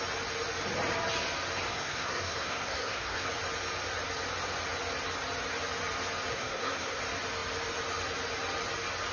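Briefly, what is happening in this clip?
Carriage band sawmill running steadily while a tree-of-heaven log is carried through the band saw.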